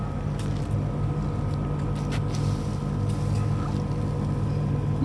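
A steady low hum with several faint constant tones above it, and a few faint clicks and rustles.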